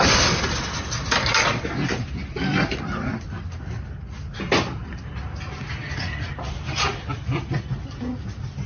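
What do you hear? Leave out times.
Captive foxes calling in rough, noisy chatters at the chain-link fence, with a few sharp knocks.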